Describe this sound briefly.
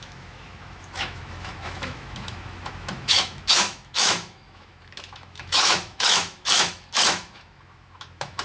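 Cordless impact driver hammering in short bursts, about nine in all, in groups of two to four, with a few lighter metallic clicks before them. A steady low hum runs underneath.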